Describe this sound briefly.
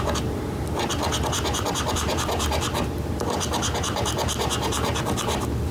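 A flat metal scratcher scraping the silver latex coating off a paper lottery scratch-off ticket in quick, rapid strokes.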